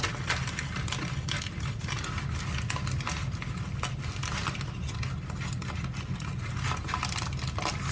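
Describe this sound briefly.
Pre-creased sheet of brown origami paper crackling and crinkling as it is folded and pinched into shape by hand, in small irregular crackles, over a low steady hum.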